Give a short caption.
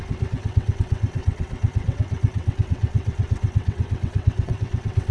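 Engine of a bangka outrigger fishing boat running steadily while trolling.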